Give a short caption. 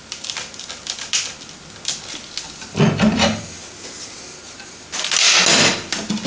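Slotted steel handrail being bent cold over the edge of a steel bench: a series of irregular metal-on-metal scraping and grinding bursts as it is forced round.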